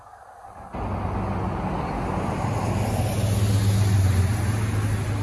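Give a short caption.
Pickup truck driving past close by.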